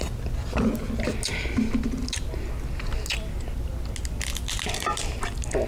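Crab leg shells being cracked and pulled apart by hand: a run of sharp, irregular snaps and crackles of shell, thickest about five seconds in.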